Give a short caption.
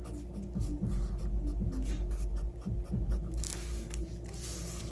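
Short, quick strokes of a drawing pen or pencil on paper, many in a row, as fine shading lines are drawn. A faint low hum runs underneath.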